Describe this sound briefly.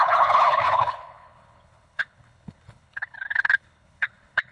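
Wild turkey gobblers gobbling.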